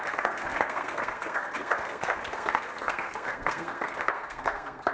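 Audience applauding steadily: many people clapping at once.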